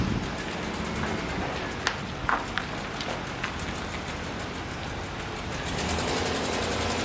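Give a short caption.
Chevrolet Silverado 3500 flatbed truck's engine running as the truck manoeuvres at low speed.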